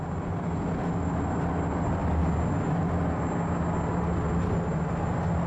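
Steady drone of a sportfishing boat's engines running underway, heard from inside the cabin, with a low hum and a thin high whine over it.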